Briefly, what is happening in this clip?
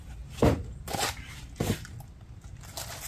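Clear plastic bag crinkling and rustling in short, irregular bursts as a car stereo head unit is pulled out of its bag and foam packing.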